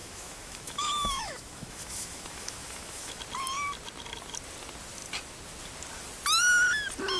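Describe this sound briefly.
Three-week-old Siamese kittens mewing: about four short, high-pitched mews that rise and fall.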